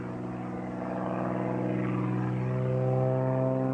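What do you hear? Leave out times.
Extra aerobatic airplane's piston engine and propeller droning overhead.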